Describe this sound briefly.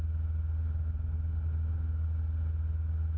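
Cessna 172N's four-cylinder Lycoming engine and propeller droning steadily at constant power, with no change in pitch.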